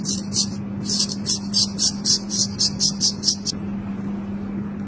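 Straight razor scraping short stubble off a dry scalp in quick, short strokes, about five or six a second, which stop a little before the end. A steady low hum runs underneath.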